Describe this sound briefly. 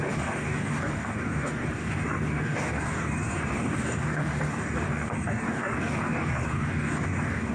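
Small fishing boat's engine running steadily, a constant low hum, with scattered knocks and clicks over it.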